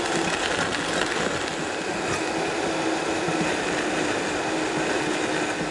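High-speed countertop blender running steadily, a continuous motor hum with one steady tone, as it blends leafy greens and avocado into a thick green shake while a tamper pushes the contents down. This is the first blend of the main ingredients, before the ice goes in.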